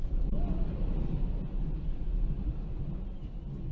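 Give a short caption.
Deep rumbling of the magnitude 6.4 earthquake, picked up by a dashcam inside a parked car.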